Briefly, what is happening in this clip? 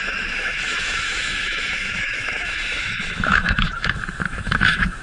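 Scuba diver breathing through a regulator underwater, two full breaths.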